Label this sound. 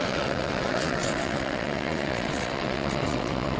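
wind and surf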